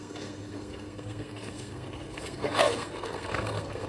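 Chicken and potato curry simmering in an aluminium pot, a soft steady bubbling, with one brief louder sound about three seconds in.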